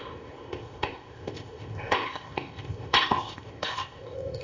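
A spoon scraping and knocking against bowls as mashed potato is scooped from one bowl into a steel bowl of ground moong dal batter, with several sharp clinks and short scrapes.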